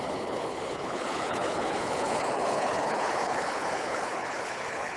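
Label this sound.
ocean waves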